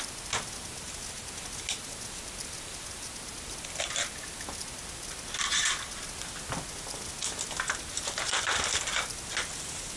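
Handling noise: scattered clicks and taps of hard plastic and cables, with short bursts of crackling, the loudest a cluster of crackles about eight seconds in.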